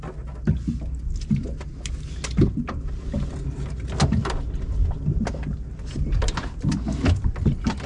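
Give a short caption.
Knocks and clatter on a small boat with water splashing as shell octopus traps are hauled up out of the sea, over a steady low hum.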